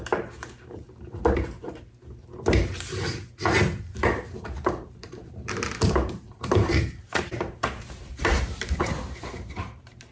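Irregular clicks, taps and snaps of small plastic model parts being handled, with tabs being snipped off with cutters.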